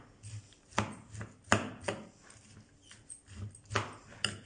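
A metal spoon stirring raw rice stuffing on a porcelain platter: irregular clinks and scrapes of the spoon against the plate, about one a second, over the soft rustle of the rice mix.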